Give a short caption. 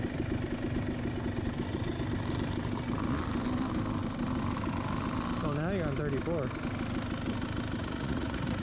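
KTM two-stroke dirt bike engine running under way on a dirt trail, its pitch rising and falling with the throttle.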